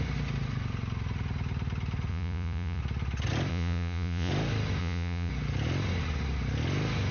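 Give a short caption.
1962 Norton 650SS's 650 cc parallel-twin engine being kick-started: a few knocks of kicking.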